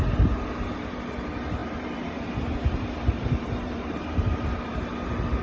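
Eufy RoboVac G10 Hybrid robot vacuum running: a steady whirr from its suction fan and brushes, with a faint hum and a few short low thumps.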